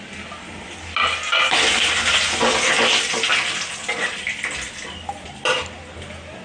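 Whole garam masala and bay leaves sizzling in hot oil in a metal kadai while a metal spatula stirs them. The spatula knocks sharply against the pan about a second in and again near the end, and the sizzle swells in between.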